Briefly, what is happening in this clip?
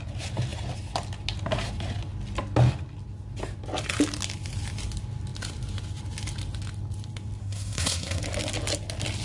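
Plastic seasoning sachets from an instant noodle cup being torn open and crinkled.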